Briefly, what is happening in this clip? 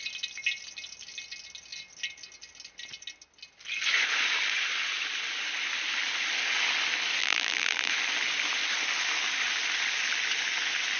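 Fish frying in hot oil in a cast-iron cauldron.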